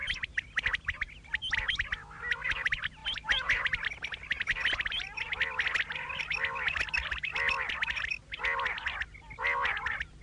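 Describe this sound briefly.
Quail calling.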